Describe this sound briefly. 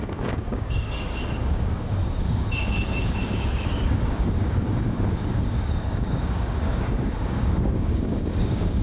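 Wind buffeting the microphone and low road rumble from a moving car.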